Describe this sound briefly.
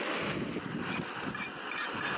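Pulled pork with garlic and onion frying in a pan: a steady sizzle.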